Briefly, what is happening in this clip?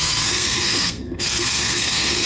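Aerosol can of brake cleaner spraying, hissing, onto a drum brake's shoes and backing plate. There are several short sprays with brief pauses between them.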